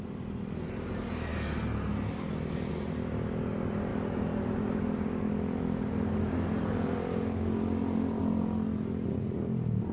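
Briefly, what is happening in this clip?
Jet airliner engines running with a broad rumble and several steady held tones as a plane lands and rolls out on the runway.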